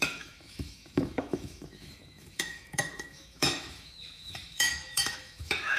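Metal spoon stirring chopped vegetables in a glass bowl, knocking against the glass in a dozen or so irregular, sharp clinks that ring briefly.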